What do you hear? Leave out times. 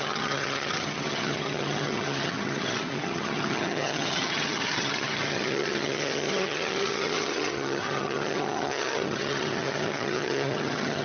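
Engines of demolition derby farm trucks and SUVs running and revving hard on a dirt arena, rising and falling in pitch, with the sudden bangs of bodies ramming into one another several times.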